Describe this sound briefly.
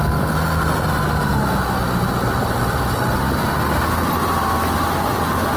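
Kubota M6240SUH tractor's diesel engine running under load as it drags a rotary tiller through wet paddy mud, its note wavering up and down.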